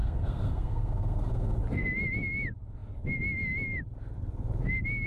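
Three high whistles, each a little under a second long with a slight waver and a drop in pitch at the end, over a motorcycle engine running as the bike rides through a shallow rocky stream crossing.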